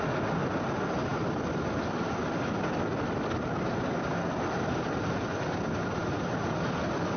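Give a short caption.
Small 2-foot-gauge electric locomotive running steadily along the track, heard from its cab: an even running rumble of motor and wheels on the rails with a steady whine over it.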